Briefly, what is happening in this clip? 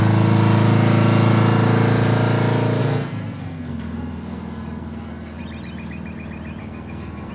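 Kenworth S-925 truck's diesel engine accelerating through the gears: the engine note climbs.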